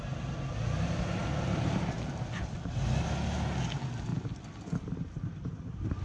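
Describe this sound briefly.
Toyota 4Runner's engine revving in repeated swells as the SUV crawls over trail rocks, with a few sharp knocks in between.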